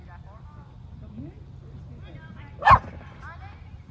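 A dog barks once close by, short and sharp, about three seconds in, over faint distant voices across the field.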